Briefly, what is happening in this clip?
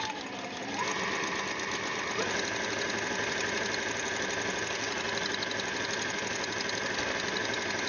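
Brother electric sewing machine stitching through paper, its motor and needle running in a fast, even rhythm.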